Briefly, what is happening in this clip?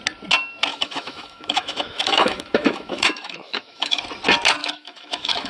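Irregular clicks, knocks and rattles of plastic and metal parts as the yellow plastic gear tray and its metal bracket are worked loose by hand inside a cast aluminium street light housing.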